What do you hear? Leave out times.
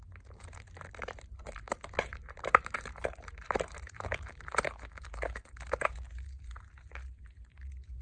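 Hands squeezing and rubbing thick foam lathered from a Pears soap bar, a wet squelching crackle of bursting bubbles.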